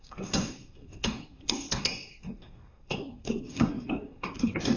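Irregular metallic clicks and scrapes of C-clip pliers working against the handbrake cable's coil spring and the steel backing plate of a rear drum brake, as the spring is pushed back to free the cable.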